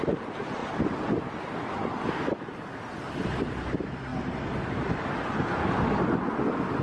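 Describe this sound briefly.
Jet engine noise from an Airbus A330-300 with Rolls-Royce Trent 700 engines flying away overhead, with wind gusting on the microphone.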